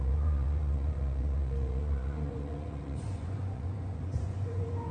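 Veterinary oxygen incubator's machinery running with a steady low hum, heard up close, with two brief faint hisses about three and four seconds in.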